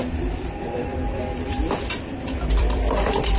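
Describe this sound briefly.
Scattered light clicks and clinks from a ring-light tripod stand being handled and adjusted.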